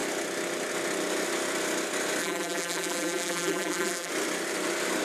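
UTV's small engine running steadily as it drives, with an even hiss over it.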